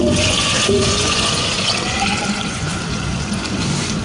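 Meat stock pouring in a stream into a clay cooking pot of masala and beef trotters, splashing, easing off partway through. A short loud clank near the end.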